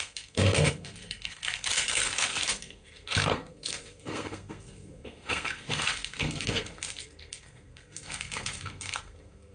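Packaging of pom-pom trim crinkling and tearing as it is opened by hand, in irregular bursts, with a couple of louder knocks from handling.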